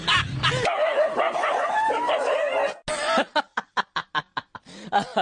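A dog yelping and whining in high, wavering cries, then, about two and a half seconds in, a fast even run of short sharp calls, about four a second.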